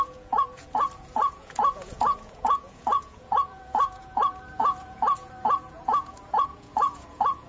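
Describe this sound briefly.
White-breasted waterhen calling.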